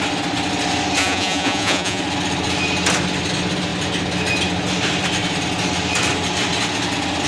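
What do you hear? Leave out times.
Woven rice bag five-colour printing machine running: a steady mechanical hum and clatter.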